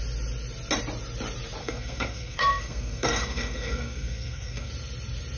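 Sliced onions sizzling in hot mustard oil in an aluminium pressure cooker while a steel ladle stirs them, scraping and knocking against the pot: about six sharp clinks between a half and three and a half seconds in, the loudest ringing briefly. The onions are being fried only to a light pink.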